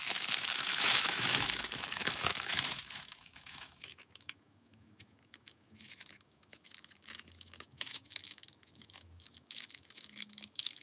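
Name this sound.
packaging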